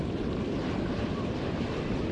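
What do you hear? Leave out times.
Surf breaking and washing around the angler's feet, under heavy wind noise on the microphone.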